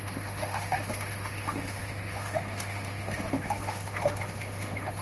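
Water trickling and splashing into a round pond filter's chambers, with scattered small drips. A steady low hum runs underneath.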